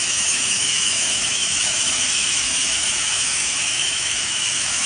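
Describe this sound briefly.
High-pressure washer jet rinsing the foam off a sewer truck.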